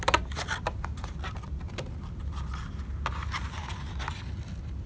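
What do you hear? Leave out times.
Small scissors snipping through thin snack-box cardboard in a quick run of short cuts.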